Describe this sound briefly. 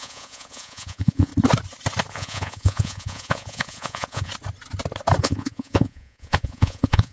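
Hands moving a wooden tissue box, a sheet of cardboard and a steel ruler about on a cutting mat: irregular knocks, taps and scrapes with a few short pauses.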